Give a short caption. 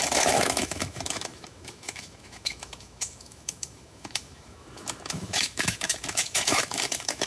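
Foil trading-card pack wrapper crinkling while a stack of cards is slid out and shuffled, the cards clicking against each other.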